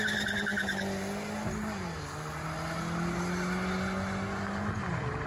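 Audi TT accelerating away down a drag strip: a tyre squeal dies out in the first second, then the engine note fades into the distance, its pitch stepping down at two upshifts, about two seconds in and again near the end.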